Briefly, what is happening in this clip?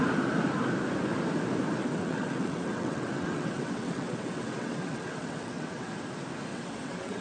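New York City Subway A train pulling away along elevated track, its rumble fading steadily as it recedes around the curve.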